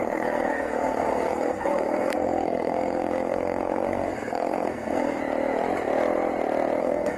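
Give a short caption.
Off-road trail motorcycle engine running under load on a dirt track, its pitch rising and falling with the throttle.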